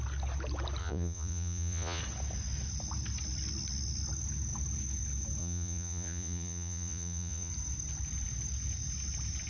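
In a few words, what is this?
insects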